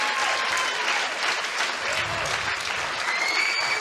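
Audience applauding: a hall full of people clapping at an even level.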